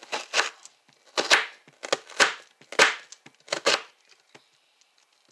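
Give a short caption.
Kitchen knife slicing through an onion onto a cutting board: sharp cuts and crunches in groups.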